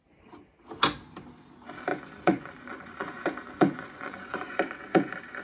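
Slot-loading portable 45 rpm record player taking in a single: a sharp clunk about half a second in, then the motor running with a regular knock about every two-thirds of a second as the mechanism turns.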